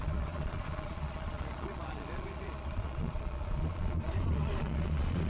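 Yamaha motorcycle engine running steadily while riding, heard from the handlebars as a constant low rumble.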